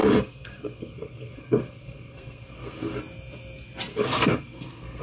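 Handling noise of jute twine being knotted and pulled across a metal baking pan on a cutting mat. There is a sharp knock just after the start, a lighter one near two seconds, and rubbing about four seconds in as the twine is drawn across.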